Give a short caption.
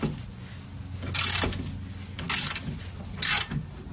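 Ratchet wrench clicking in many repeated back-and-forth strokes, uneven in pace, as a 14 mm suspension bolt is loosened. A low steady hum runs underneath.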